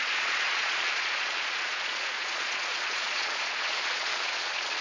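Studio audience applauding steadily, a dense clapping that thins slightly near the end.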